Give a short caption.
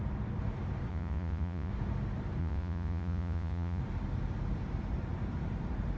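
Road and engine noise inside a car's cabin while driving at highway speed: a steady low rumble with a constant hum underneath.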